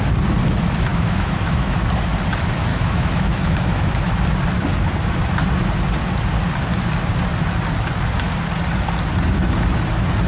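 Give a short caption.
Steady rainfall: an even hiss with scattered sharp ticks of drops striking a surface, over a steady low rumble.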